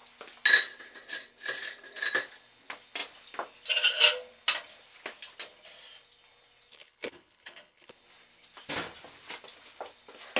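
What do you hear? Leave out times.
Metal clicks and clanks as a steel clinch rim on a wooden wheel is handled and the locking clamps are worked.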